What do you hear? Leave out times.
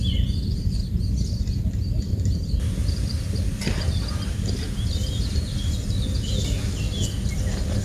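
Small birds chirping over and over above a steady low rumble.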